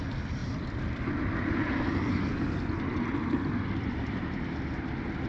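Steady low rumble and hiss of wind buffeting the microphone, with no distinct events.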